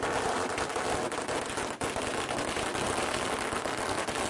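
A long string of firecrackers going off, a dense, continuous crackle of rapid bangs.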